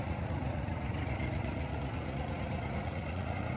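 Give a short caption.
Nissan Diesel V8 dump truck's engine working under load in soft mud.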